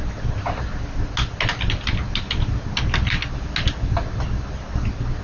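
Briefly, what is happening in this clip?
Typing on a computer keyboard.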